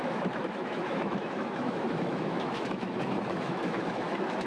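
7.25 inch gauge miniature train running on its track, heard from aboard a passenger car: a steady rumble of wheels on rail with light, irregular clicking.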